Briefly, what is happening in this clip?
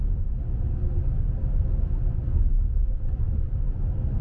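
Engine and road rumble of a moving express coach, heard from inside the passenger cabin.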